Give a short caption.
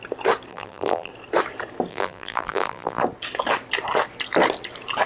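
Close-miked eating of kare-kare, oxtail and long beans in peanut sauce, eaten by hand.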